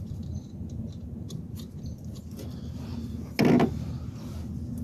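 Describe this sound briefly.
Locking pliers clamped on a rubber fuel line being handled: faint metal clicks.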